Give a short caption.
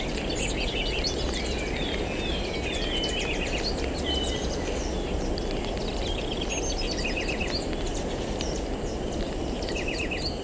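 Several small birds chirping and twittering in quick high calls over a loud, steady low rumble.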